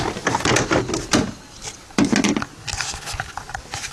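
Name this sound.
car latch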